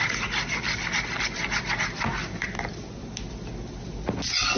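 A metal spoon stirring and scraping a creamy dipping sauce in a paper bowl, with a few light clicks of the spoon against the bowl. About four seconds in, food starts sizzling in a frying pan.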